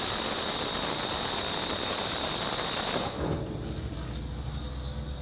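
Phalanx CIWS 20 mm Gatling gun firing one continuous burst, a dense unbroken roar that stops suddenly about two and a half seconds in. A low steady rumble remains after it.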